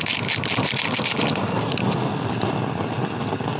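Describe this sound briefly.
Steady rain.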